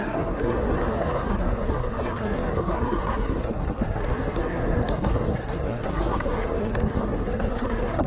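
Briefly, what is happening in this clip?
Wind buffeting the microphone over the steady rumble of mountain bike tyres rolling fast on a gravel track, with small knocks and rattles from the bike.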